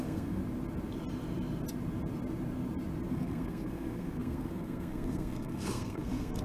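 A steady low hum of background noise at the workbench, with a few faint ticks and a brief soft rustle about five and a half seconds in.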